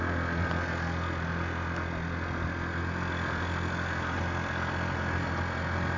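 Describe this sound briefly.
Vehicle engine running steadily, heard from inside the moving vehicle along with road noise.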